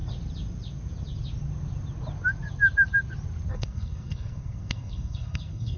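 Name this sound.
rooster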